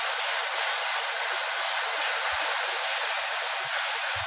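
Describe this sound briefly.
Wet ground onion paste frying in hot oil in a kadai, just tipped in: a loud, steady sizzle with steam, as a metal spatula stirs it.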